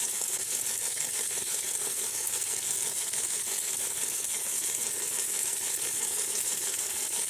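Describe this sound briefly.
Teletype Model 28 KSR teleprinter printing text at 60 words per minute: a steady, rapid mechanical clatter of type striking the paper, with the machine's drive running underneath.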